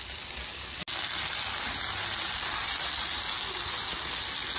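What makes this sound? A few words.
frying food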